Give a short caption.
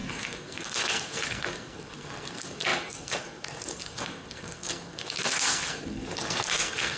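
Hands squeezing, pressing and stretching a beaded slime packed with small beads, making an irregular run of crackles and pops.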